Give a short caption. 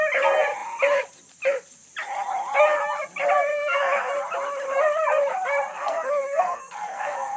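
A pack of bluetick coonhounds bawling on the track of a running rabbit, many voices overlapping in a continuous chase chorus.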